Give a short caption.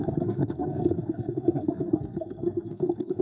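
Scuba diver breathing through a regulator underwater.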